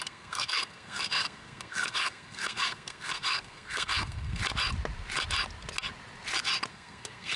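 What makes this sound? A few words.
knife chopping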